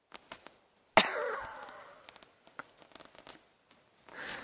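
A person's cough, starting suddenly and loudly about a second in and tailing off, with a second, softer noisy stretch near the end.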